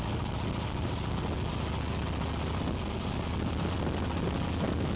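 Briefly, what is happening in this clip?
Motorcycle engine running steadily at cruising speed, heard onboard the moving bike, under a constant rush of wind and road noise on the microphone.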